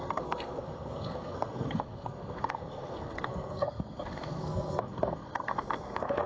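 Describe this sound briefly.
Ride noise from a Citibike rolling along a paved park road: a steady rumble with frequent, irregular rattles and knocks.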